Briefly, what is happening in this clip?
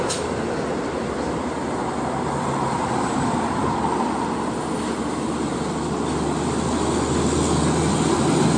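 Mercedes-Benz Axor 4928 tractor-trailer's diesel engine pulling away and accelerating, growing steadily louder as it approaches.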